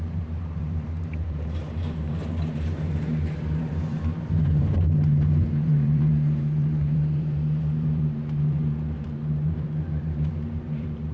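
Doppelmayr cabriolet gondola cabin riding up the haul rope: a steady low hum and rumble that swells about four and a half seconds in as the cabin passes over a lift tower's sheave wheels, then eases back to a steady hum.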